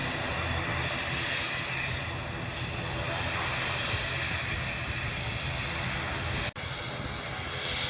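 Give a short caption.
ATR 72-212A's twin turboprop engines running as the airliner taxis.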